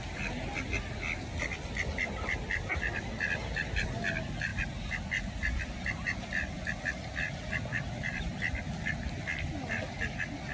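A brood of mallard ducklings peeping: a continuous stream of short, high peeps, several a second.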